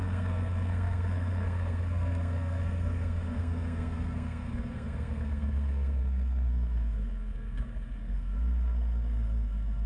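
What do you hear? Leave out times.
Motorcycle engine running while riding, heard from a bike-mounted camera with wind and road noise over it. The engine note drops and picks up again a few times as the throttle and gears change, with short dips in loudness.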